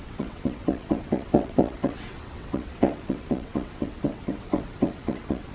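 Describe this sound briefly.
Water-based marker tip tapping quickly on paper laid on a wooden table, stippling dots.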